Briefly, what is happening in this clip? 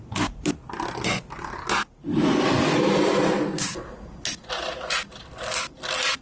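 Small magnetic balls clicking sharply as they snap onto one another, many times in quick runs, with three longer stretches of scraping and rattling as strips and blocks of the balls are handled and pressed into place.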